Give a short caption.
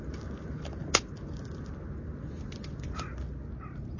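Wood fire crackling, with scattered sharp pops.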